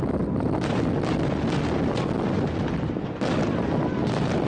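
Aerial firework shells bursting in quick succession: a continuous rumble of booms and echoes, with about six sharp bangs standing out.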